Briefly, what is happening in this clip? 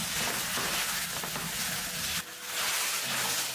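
Food sizzling in a hot pan, the hiss rising and falling in swells.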